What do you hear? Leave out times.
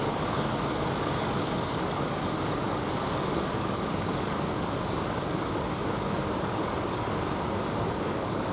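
A steady boat-engine drone over a continuous wash of surf and wind noise.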